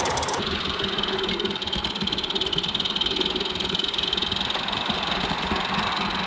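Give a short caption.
Small live-steam garden-railway locomotive running along the track with a fast, even beat, pulling a short goods train.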